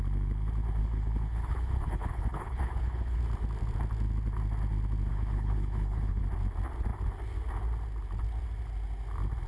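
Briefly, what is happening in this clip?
ATV engine running steadily as the quad rides through shallow water, with the splash of the tyres over it.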